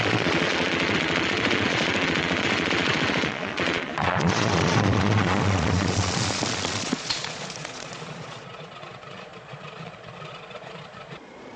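Rapid machine-gun fire, sustained and loud. About four seconds in, an explosion sets off a heavy low rumble that dies away over a few seconds. Near the end a tank's engine and tracks grow louder as it approaches.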